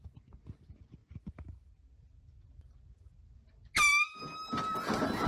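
An air horn goes off about three and a half seconds in: one loud, held blare that drops in pitch as it starts and then stays steady, with loud commotion mixed under it about a second later. Before it there are only faint knocks and handling noise.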